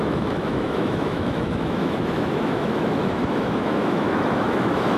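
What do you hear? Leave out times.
Sea surf breaking and washing up a sandy beach.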